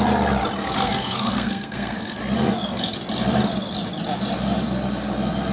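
Engine of a vintage open sports car running steadily at low revs as the car pulls slowly away.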